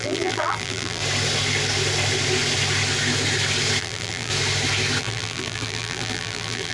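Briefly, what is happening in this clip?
Diced pumpkin frying in oil in an aluminium kadai, a steady sizzling hiss as it cooks down.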